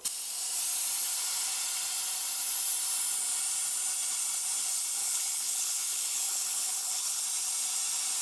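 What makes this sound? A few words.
plasma cutter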